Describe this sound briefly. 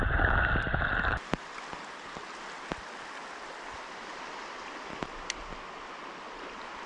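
Muffled underwater rumbling and sloshing with scattered knocks, heard through a camera held under the river's surface.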